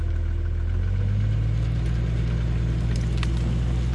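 Vehicle engine running steadily under load, its pitch stepping up about a second in and holding there, while it drags logs by a chain.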